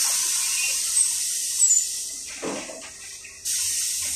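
Steady hissing rush of wind and road noise inside a moving LiAZ 5292.67 city bus, coming in suddenly right at the start and dropping away briefly for about half a second after three seconds.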